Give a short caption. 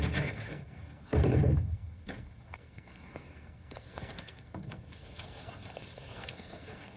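A 2x4 board set down on a plastic folding table: soft handling noise.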